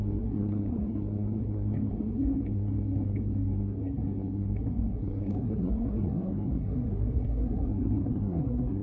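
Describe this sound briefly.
Suzuki Alto Van (HA36V) 658 cc three-cylinder engine running steadily at expressway cruising speed, with tyre and road rumble, heard inside the small van's cabin.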